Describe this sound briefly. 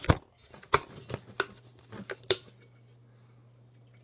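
Handling noise on a phone's microphone.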